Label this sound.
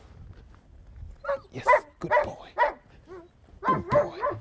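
dog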